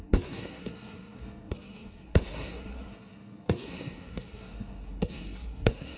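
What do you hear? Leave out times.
Aerial fireworks bursting overhead.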